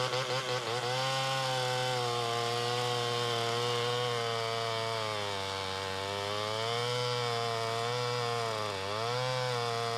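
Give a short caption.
1973 Homelite Super XL Auto two-stroke chainsaw cutting through a large log, its engine pitch sagging under load and recovering.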